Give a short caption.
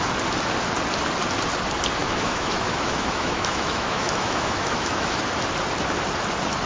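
Steady rain falling: an even hiss of rain with scattered sharp drop ticks.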